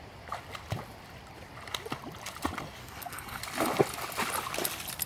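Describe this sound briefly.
A dog wading and splashing through shallow creek water.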